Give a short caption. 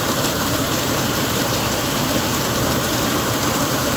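Heavy rain pouring steadily, drops splashing on wet pavement.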